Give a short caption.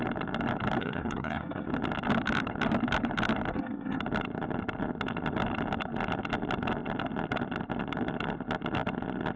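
Loud, steady rushing of wind on the microphone and rattling of a bike-mounted camera as a mountain bike rolls over a dirt forest trail, with frequent small knocks from bumps in the track.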